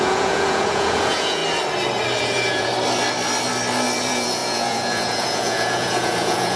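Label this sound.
power saw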